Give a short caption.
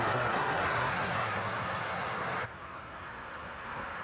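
Road traffic passing.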